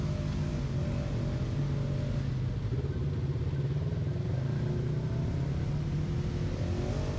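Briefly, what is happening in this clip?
Off-road vehicle engines running at low trail speed: a steady low drone, with a few brief rises and falls in pitch.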